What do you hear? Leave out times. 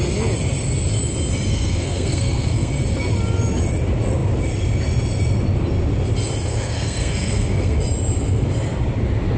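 Container wagons of a Pacific National narrow-gauge freight train rolling past: a steady low rumble with intermittent high-pitched wheel squeal.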